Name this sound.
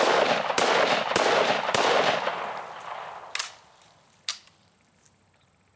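rifle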